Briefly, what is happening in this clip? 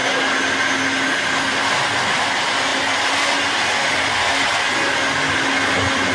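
Bosch Professional heat gun blowing with a steady whir. It is heating an old cricket bat sticker to soften its glue so it can be scraped off.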